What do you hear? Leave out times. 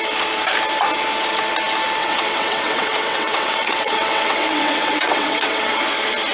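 Power steering pump pulley being worked off its shaft with a pulley puller: a few sharp metal clicks and knocks from the tool and pulley over a steady hiss.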